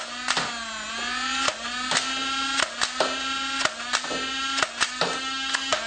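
Nerf Alpha Strike Flyte CS-10 flywheel blaster held revved and firing: the battery-driven flywheel motors whine steadily, dropping in pitch and spinning back up about once a second as each dart is pushed through, with sharp clicks coming through again and again.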